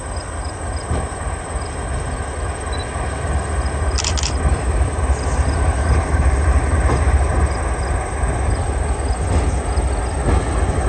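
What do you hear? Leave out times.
Two Western New York & Pennsylvania diesel locomotives approaching, their engines' low rumble growing louder.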